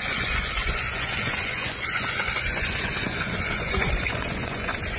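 Fish frying in hot oil in a frying pan, a steady sizzle.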